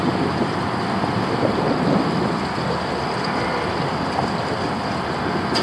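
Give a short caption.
Steady outdoor rumble with wind noise on the microphone.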